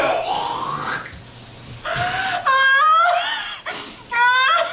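A woman laughing hysterically: breathy, wheezing laughter with two high squealing bursts, one about three seconds in and one near the end.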